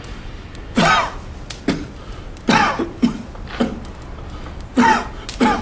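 A person coughing repeatedly in short, harsh bursts, about one a second, some in quick pairs.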